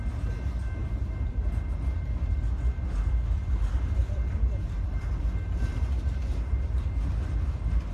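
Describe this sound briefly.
Long freight train of boxcars and covered hoppers rolling past close by, its wheels on the rails making a steady, unbroken heavy rumble.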